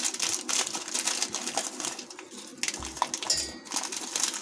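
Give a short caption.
Crisp biscuit-cream biscuits being snapped and crumbled by hand into a stainless-steel mixer jar: irregular sharp cracks and small pieces clattering against the steel, mixed with crinkling of the plastic biscuit wrappers as packets are torn open.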